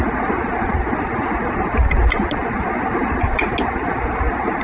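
Computer mouse clicked twice in quick succession, then again about a second later: two double-clicks over a steady background hum.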